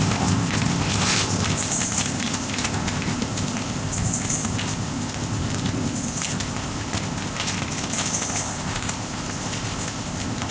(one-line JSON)
{"title": "Porte-Joie, France - Soft rain", "date": "2016-09-20 17:00:00", "description": "A soft rain is falling onto the trees, on the quiet Seine river bank.", "latitude": "49.24", "longitude": "1.25", "altitude": "10", "timezone": "Europe/Paris"}